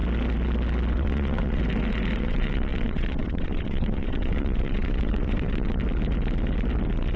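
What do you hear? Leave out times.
A 1985 Suzuki GS 700 ES motorcycle's inline-four engine running at low speed in slow traffic, amid other motorcycles.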